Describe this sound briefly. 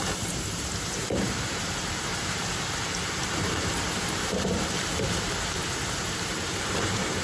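Pieces of Arabic flatbread (khubz) frying in hot oil in a pan, giving a steady sizzle. A handful of short knocks come from the metal slotted spatula stirring them against the pan.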